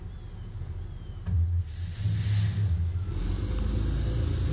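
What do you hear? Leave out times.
Rear-loader garbage truck's engine running steadily.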